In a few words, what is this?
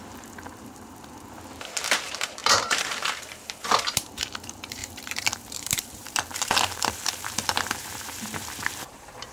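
water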